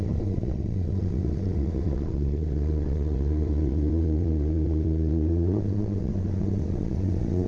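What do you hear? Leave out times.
Four-cylinder motorcycle engine running under way, heard from the bike itself.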